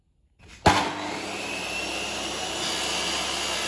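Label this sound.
mitre saw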